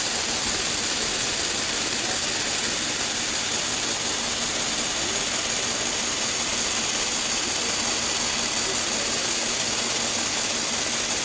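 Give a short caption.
Lego Technic electric motor and gear train running steadily as it turns and tilts a model-car display stand.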